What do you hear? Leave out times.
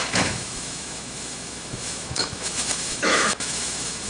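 A few scattered knocks and clicks over quiet room noise.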